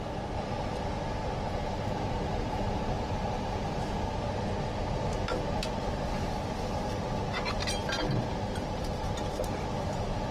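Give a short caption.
Steady mechanical hum of workshop machinery. A few sharp clicks and clacks of small metal laminating molds being handled stand out.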